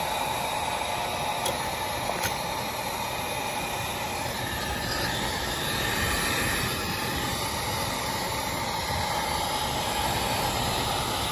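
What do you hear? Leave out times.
Heat gun blowing a steady rush of hot air, shrinking heat-shrink tubing over a soldered wire splice.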